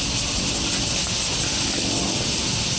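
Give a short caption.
Steady high-pitched insect drone.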